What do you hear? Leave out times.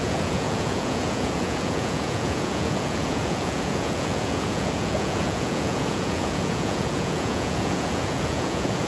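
River water pouring over a low rocky cascade: a steady, unchanging rush of falling water.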